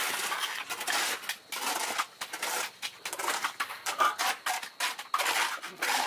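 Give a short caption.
Metal shovels scraping and scooping through concrete mix by hand, in many irregular strokes with a few longer scrapes.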